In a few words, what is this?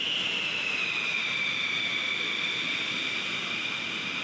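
jet engine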